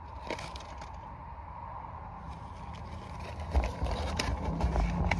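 Handling noise inside a car: the phone's microphone rubbing and bumping against a padded jacket, over a low rumble that gets louder about three and a half seconds in, with scattered clicks. It cuts off abruptly just before the end.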